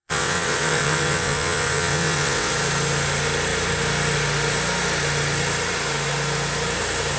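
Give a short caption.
Engine of a walk-behind stump grinder running steadily as it is driven along.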